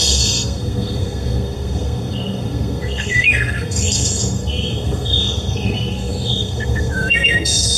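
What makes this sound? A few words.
bird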